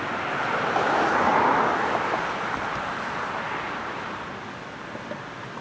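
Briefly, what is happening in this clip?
A freight train led by Norfolk Southern diesel locomotives rolling past, a steady rumble of engines and wheels.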